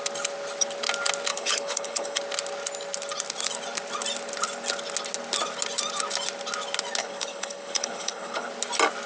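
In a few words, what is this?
wood sanding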